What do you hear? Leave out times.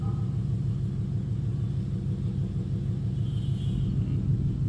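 Ford S197 Mustang GT's Coyote 5.0 V8 idling steadily with a deep rumble, heard from inside the cabin. It has a catless (cat-delete) exhaust with axle-back quad tips.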